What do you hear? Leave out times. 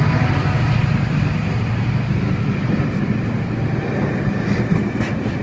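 Class 68 diesel-electric locomotive's Caterpillar V16 engine approaching at speed.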